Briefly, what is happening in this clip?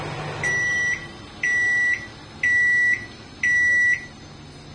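Convection microwave oven finishing its cycle.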